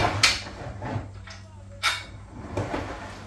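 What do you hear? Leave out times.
Irregular knocks, clicks and clatter of metal and plastic parts being handled while a miter saw is fitted to its folding saw stand, over a steady low hum.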